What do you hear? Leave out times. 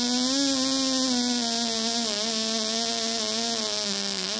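COX TeeDee .010 miniature two-stroke glow engine running with a tiny RC carburetor, a high-pitched buzz. It runs at part throttle, sagging a little.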